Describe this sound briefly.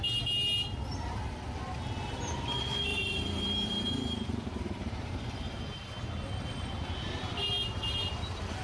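Busy street traffic: engines rumbling steadily, with several short vehicle horn toots.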